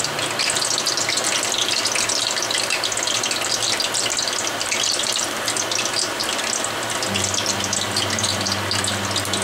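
Cracker cones deep-frying in a pot of hot oil: a faint, steady fine crackle and bubbling of the oil, over a low hum.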